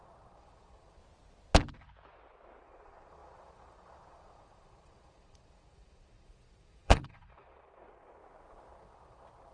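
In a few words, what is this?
pistol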